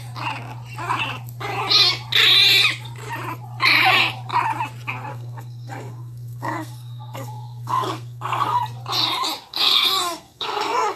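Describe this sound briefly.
Miniature pinscher puppy growling and yapping in a rapid string of short, snarling bursts, the sound of an agitated, angry puppy.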